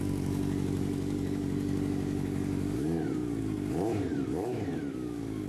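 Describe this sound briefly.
1991 Honda Nighthawk 750's air-cooled inline-four idling steadily through a Vance & Hines 4-into-1 exhaust, on a little choke because it is still cold.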